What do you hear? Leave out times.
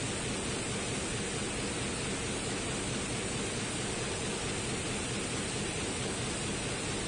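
Loud, steady roar of a can-making production line: machinery and wire-mesh conveyors carrying empty metal can bodies, a dense even noise with no distinct knocks or rhythm.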